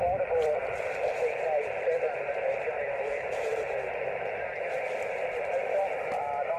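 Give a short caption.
Voice of a distant amateur station on the 7 MHz (40 m) band, received on single sideband and heard through a Yaesu portable transceiver's speaker: thin, narrow-band speech over band noise.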